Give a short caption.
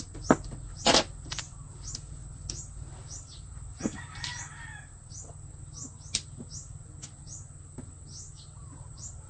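Mahjong tiles clacking sharply now and then as they are drawn and discarded onto the table, over the steady hum of an electric fan. Small birds chirp quickly and continually in the background.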